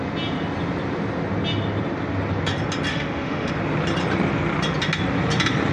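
Metal spokes clinking against one another and the rim as they are threaded into a Honda CD 70 motorcycle wheel. From about two seconds in there is a quick, irregular run of light metallic clicks, over a steady low rumble.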